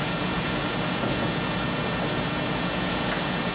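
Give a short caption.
Steady electrical mains hum with a few faint clicks.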